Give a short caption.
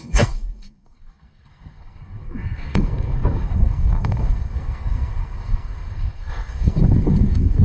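Canada goose honks.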